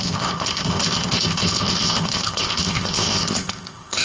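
A glass straw stirring ice cubes in iced coffee: rapid clinking and rattling of ice and straw against a ribbed glass tumbler, dying away near the end.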